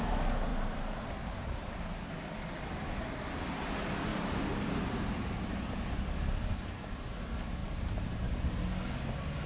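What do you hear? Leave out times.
Road traffic: a car engine passing close by, over a steady rumble of traffic from the Tomei Expressway above.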